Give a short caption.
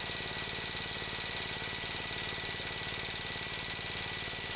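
Steady, fast chugging of a small single-cylinder diesel engine like that of a walk-behind tractor, running on without a break.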